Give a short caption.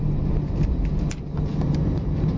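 Airbus A319 jet engines heard from inside the cabin while taxiing onto the runway: a steady low drone with whining tones that step up and down in pitch.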